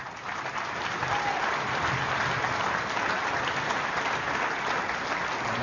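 A large audience applauding: a steady, dense wash of many hands clapping, swelling in over the first second.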